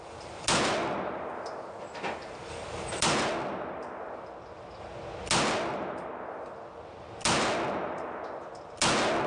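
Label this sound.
pistol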